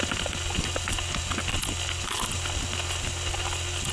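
Bush clock radio's speaker giving irregular crackles and clicks over a steady low hum, loudest about two seconds in.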